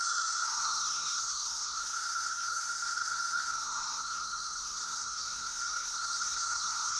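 Ear-splitting chorus of 17-year periodical cicadas (Magicicada) singing en masse: a dense, steady high drone, with individual calls that drop in pitch at their ends every second or two.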